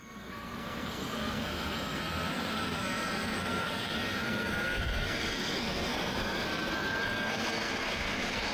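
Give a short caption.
Bell 407 helicopter's turboshaft engine running on the ground, a thin whine rising slowly in pitch over a steady rushing noise as the engine and rotor spool up during start.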